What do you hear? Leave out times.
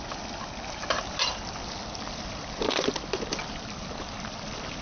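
Steady splashing of water from a pool's return jet.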